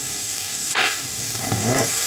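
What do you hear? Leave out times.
Kale, carrots and bell pepper sizzling in clarified butter in a stainless-steel sauté pan.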